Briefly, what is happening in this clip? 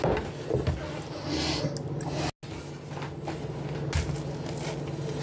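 Kitchen counter handling noises, with scattered clicks and knocks over a steady low hum.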